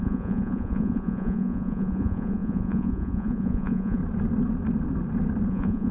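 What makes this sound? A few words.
bicycle wind noise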